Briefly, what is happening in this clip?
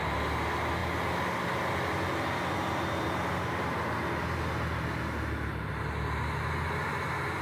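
Mercedes-Benz Axor truck's diesel engine, heard from inside the cab, held at raised revs while parked to bring the coolant up to temperature for a viscous fan clutch check.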